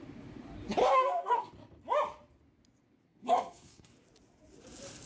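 Spitz-type dog barking four times over about two and a half seconds, starting about a second in. The dog is resisting having its nails cut.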